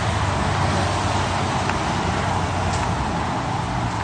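Steady road traffic noise from passing cars and engines, a continuous rumble and hiss with no sudden events.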